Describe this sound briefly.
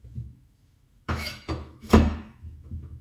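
Knife and vegetables knocking and clattering on a wooden cutting board, in short scattered bursts.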